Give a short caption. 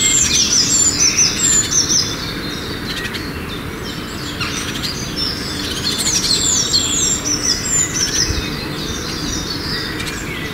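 Wild songbirds singing in repeated bursts of quick, falling high chirps over faint steady outdoor background noise.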